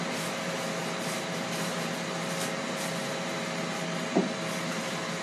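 Steady hum of an electric appliance fan, with faint soft squishing from a gloved hand mixing raw chicken wings in a stainless steel bowl.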